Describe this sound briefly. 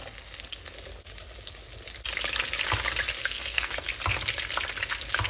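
Breaded potato-and-cheese patties shallow-frying in hot oil in a pan.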